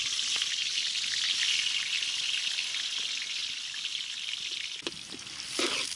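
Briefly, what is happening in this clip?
Food sizzling in hot oil.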